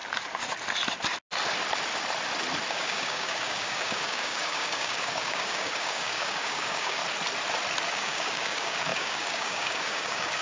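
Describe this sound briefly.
A small mountain creek running over rocks, a steady rushing hiss.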